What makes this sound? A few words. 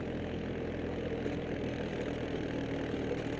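vehicle engine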